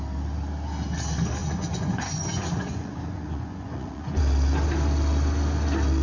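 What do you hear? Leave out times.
Komatsu PC130F excavator's diesel engine running steadily.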